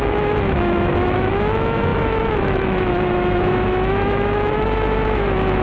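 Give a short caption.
FPV racing quadcopter's motors and propellers buzzing loudly. The pitch rises and falls constantly as the throttle changes through the laps.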